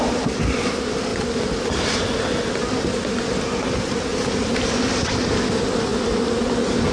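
Honey bees from an opened hive buzzing as a faint, steady low hum, with a few light clicks of the wooden hive frames and boxes being handled.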